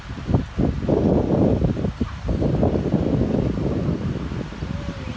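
Wind buffeting the microphone: an uneven low rush that swells in gusts from about half a second in.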